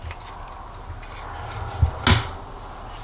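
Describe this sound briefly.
Computer power supply cables and plastic connectors being handled and pushed into a power supply tester: light clicks and cable rustling.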